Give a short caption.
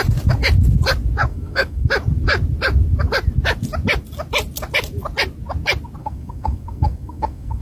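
Chukar partridges calling.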